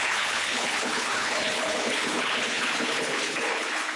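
A roomful of children clapping and applauding, a dense, even clatter of many hands. A few voices call out in the middle.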